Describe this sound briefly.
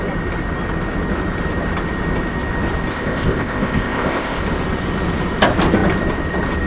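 Wind rushing over the microphone and road noise from a pickup truck driving, heard from its open bed.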